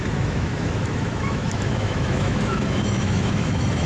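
Steady city traffic and road noise with a low rumble, heard while riding an e-bike along the street.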